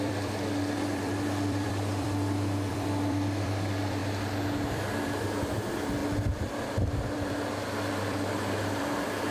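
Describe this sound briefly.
Cleanvac RL600 rotating-brush carpet vacuum sweeper, with twin vacuum motors and a brush motor, running steadily: an even motor whir over a low hum.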